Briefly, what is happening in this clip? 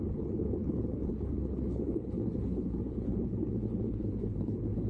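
Steady low vehicle engine drone over a dense rumble, holding an even level.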